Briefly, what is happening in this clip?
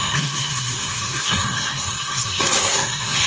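Wooden spoon knocking and scraping against a large metal cooking pot while stirring a thick chicken and bean curry.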